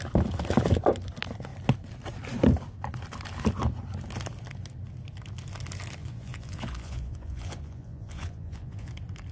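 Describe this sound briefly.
Rustling and crinkling as a small cardboard box is opened by hand and a cloth pouch is pulled out of it, with a few sharp knocks.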